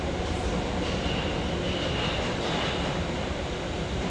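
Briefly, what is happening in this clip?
An articulated city bus pulling away.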